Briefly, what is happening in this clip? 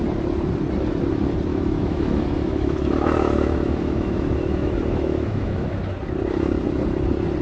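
Dirt bike engine running at a fairly steady throttle, heard from on board while riding over desert gravel, with a low wind rumble on the microphone.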